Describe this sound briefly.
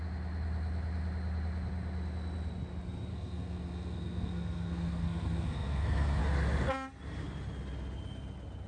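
Scania V8 diesel truck engine pulling a loaded semi-trailer, its deep drone growing louder as it approaches, with a thin high turbo whistle that slowly falls in pitch.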